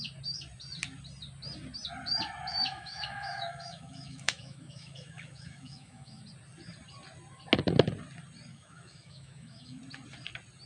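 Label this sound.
rooster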